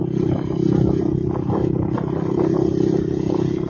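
Steady engine drone of a moving road vehicle, with rushing wind noise over it.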